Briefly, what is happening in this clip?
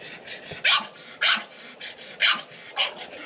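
Several dogs in kennels giving five or six short, sharp barks at uneven intervals, with panting between them.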